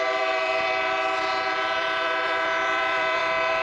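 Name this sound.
train horn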